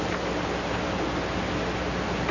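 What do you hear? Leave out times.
A steady, loud hiss with a low hum under it.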